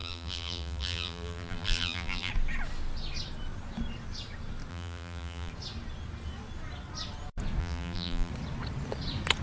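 Small birds chirping: many short, quick calls over a low, steady background rumble.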